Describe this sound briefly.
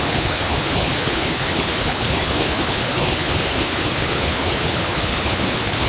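Rushing water of a small mountain stream cascading over rocks.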